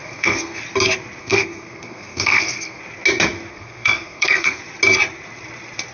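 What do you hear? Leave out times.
A spatula stirring mung beans sautéing in a stainless steel pan.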